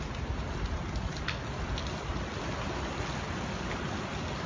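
Steady rain from Hurricane Irma, with a few louder drops ticking now and then.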